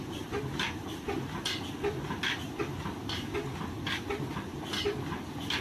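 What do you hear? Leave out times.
Old 35 HP Ruston Hornsby diesel engine running slowly.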